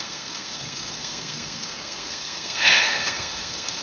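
Steady hiss of a heavy downpour of rain mixed with hail falling on the ground and nearby surfaces, with a brief louder hiss about three seconds in.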